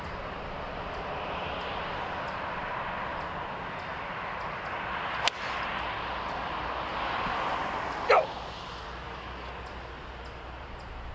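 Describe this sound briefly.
A golf club striking a ball off the tee.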